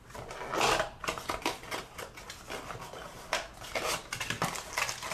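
Trading cards being handled: one sharp click about a second in, then a run of lighter clicks and rustles.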